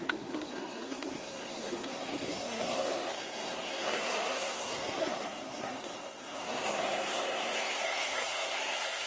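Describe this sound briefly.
Small turbine jet engine of a radio-controlled model jet running at high power, a loud hissing whine throughout.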